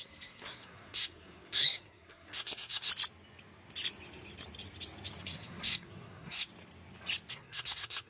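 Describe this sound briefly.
Caged male sunbird (sogon) singing.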